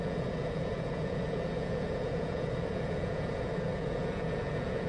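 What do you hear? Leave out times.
Steady low rumbling background noise with no distinct events. It is even throughout, with most of the sound in the low range.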